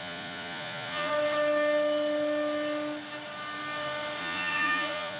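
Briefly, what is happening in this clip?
A high-speed CNC router spindle carves wood: a steady pitched whine over the hiss of the bit cutting.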